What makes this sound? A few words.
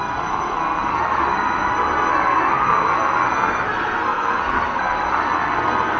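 jet airliner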